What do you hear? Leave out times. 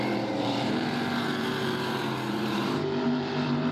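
Offshore racing powerboat engines running.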